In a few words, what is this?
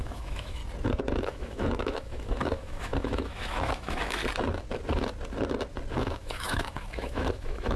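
ice chewing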